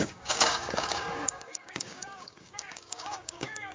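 Hands rummaging through a soft fabric tackle bag's pouches, with rustling and a scatter of light clicks as gear is handled. Quiet talk is underneath.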